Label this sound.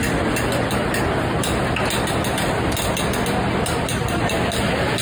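kitchen noise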